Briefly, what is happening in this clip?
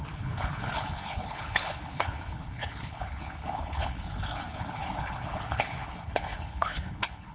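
Metal spoon scraping and clicking irregularly against a small aluminium pot as wet oyster mushrooms and chilies are stirred, with the food sloshing in its liquid.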